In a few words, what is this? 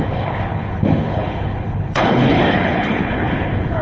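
rifle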